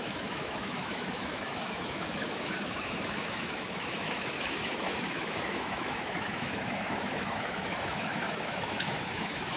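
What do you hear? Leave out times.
Small waterfall cascading over rocks: a steady rush of water.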